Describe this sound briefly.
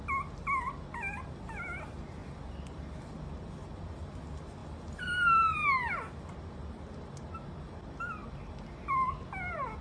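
Puppy whimpering and yipping: a run of short high cries.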